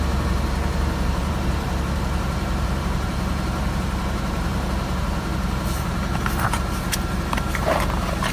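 The 2002 Toyota Sienna's 3.0-litre V6 idling steadily, heard as a low hum inside the cabin. In the last few seconds come a few light clicks and knocks as the handheld OBD-II scan tool is picked up.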